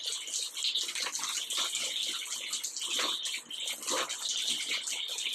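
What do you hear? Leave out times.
Bath tap running in a steady stream while hair is rinsed under it by hand, with irregular splashing as the water hits the head and hands.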